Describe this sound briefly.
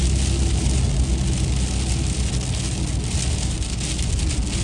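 Steady car engine and tyre rumble on a wet road, heard inside the cabin, with rain hissing on the windshield and body.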